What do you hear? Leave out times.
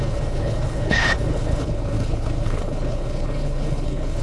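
Cessna 182's single piston engine idling at low power while taxiing, a steady drone heard inside the cabin, with the propeller turning slowly.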